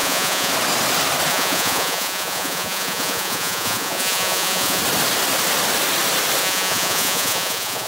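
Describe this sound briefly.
Ocean surf.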